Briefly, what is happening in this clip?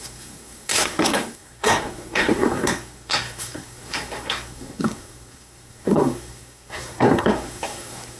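Japanese pull saw cutting through small wooden blocks by hand.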